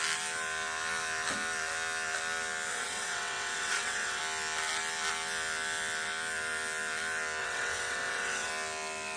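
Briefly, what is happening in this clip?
Electric beard trimmer buzzing steadily as it shaves loose fibres off a sock, with a few faint clicks now and then.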